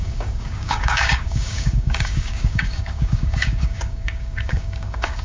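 Hands handling a plastic toy motorcycle, making scattered light clicks, taps and rubbing of plastic over a faint steady low hum.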